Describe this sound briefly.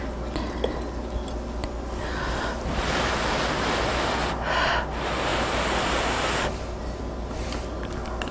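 A person blowing on a hot forkful of baked pasta to cool it: two long breathy blows with a short pause between, after a few light clicks of the fork against the dish.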